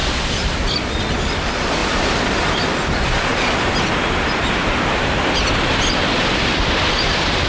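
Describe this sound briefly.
Ocean surf breaking and washing up a sandy beach.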